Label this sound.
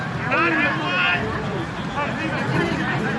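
voices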